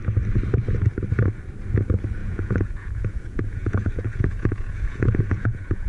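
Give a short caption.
Wind buffeting an action camera's microphone in a steady, irregular low rumble, with skis scraping and sliding over snow.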